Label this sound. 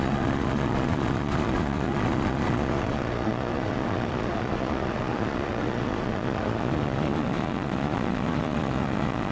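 fire engine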